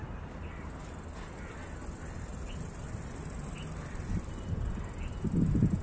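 Insects buzzing steadily in a thin high band over a low rumble, with a few thumps near the end, the last one the loudest.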